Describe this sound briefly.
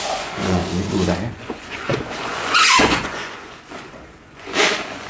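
Plastic wrapping on a parcel crinkling and tearing in repeated bursts as hands peel it away.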